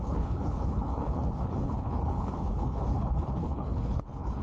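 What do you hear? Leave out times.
A car driving steadily at speed, a continuous rumble of tyres, engine and wind.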